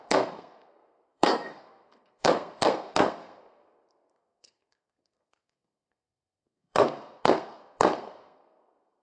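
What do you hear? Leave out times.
Pistol gunfire in a USPSA practice string.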